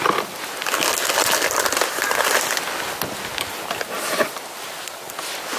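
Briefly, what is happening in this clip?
Irregular crinkling and rustling as gloved hands handle slices of raw yellowtail on a paper towel.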